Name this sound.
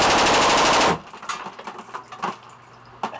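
rifle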